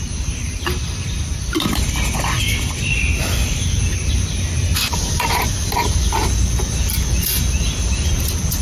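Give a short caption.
Backyard ambience of birds chirping and a steady high insect buzz, with a few sharp clinks of glass jars and lids being handled and set down on a metal stool.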